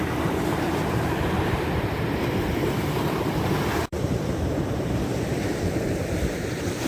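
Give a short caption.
Baltic Sea surf washing onto the shore in a steady, slowly swelling rush, with wind buffeting the microphone.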